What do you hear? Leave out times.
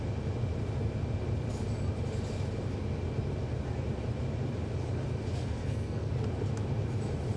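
Inside a 2011 NABI 40-SFW transit bus, the steady low rumble of its Cummins ISL9 diesel engine running, with a thin, steady high whine and a few faint rattles over it.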